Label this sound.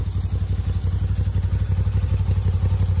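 motorcycle engine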